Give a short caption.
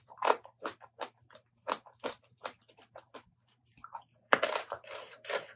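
Close-miked eating of spicy apple snail salad with rice noodles: wet chewing and crunching in irregular bursts with short pauses. A faint steady low hum sits under it.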